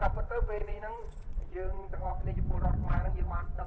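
Speech only: a man speaking in short phrases into a microphone, over a constant low rumble.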